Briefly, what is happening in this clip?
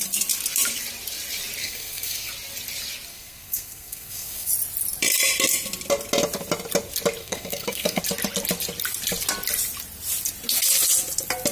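Soaked split urad dal being washed by hand in an aluminium pot: water swishing and splashing in several bursts, with many small clicks of the wet grains against the metal, as the black skins are rubbed off.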